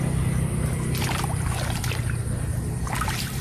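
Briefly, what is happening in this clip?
Bare feet and hands sloshing and squelching in shallow muddy water, with a few short clusters of soft splashes, over a steady low rumble.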